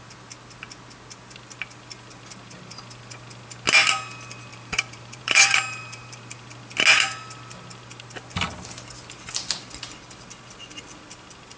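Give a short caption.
Soviet AChS-1M aircraft cockpit clock ticking with a fast, even beat. Louder sharp clicks come from its side knobs being pressed and turned.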